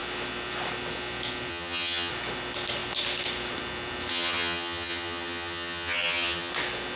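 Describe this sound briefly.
Metal clicks and clinks of a hand wrench tightening the cable clamps on car battery terminals.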